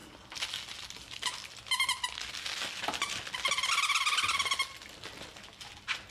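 A schnauzer puppy chewing a squeaky, crinkly toy. Rustling and crinkling, then a short stuttering squeak about two seconds in, and a longer, louder squeak a little before the middle of the second half.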